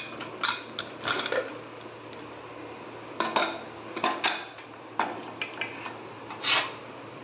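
A metal ladle clinking and scraping against the inside of an aluminium pressure cooker pot while freshly cooked chickpea curry is stirred and checked for doneness. The strikes come at irregular intervals, with a longer scrape about six seconds in.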